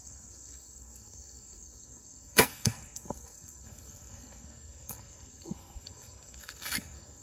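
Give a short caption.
Compound bow shot.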